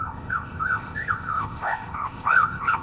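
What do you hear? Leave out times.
Young puppy whimpering.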